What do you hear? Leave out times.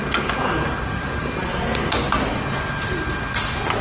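Scattered faint sharp clicks, mostly in close pairs, over quiet room tone with a faint steady high hum.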